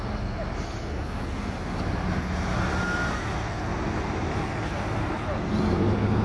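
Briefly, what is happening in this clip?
Steady low rumble of road traffic, with faint murmured voices under it.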